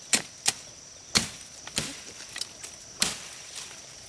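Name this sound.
chopping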